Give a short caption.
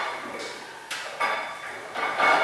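Several sharp metallic clanks and clinks, each ringing on briefly, from hand work on a stationary steam engine's flywheel and its metal parts.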